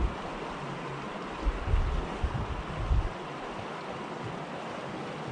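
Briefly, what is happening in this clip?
Steady outdoor rushing noise.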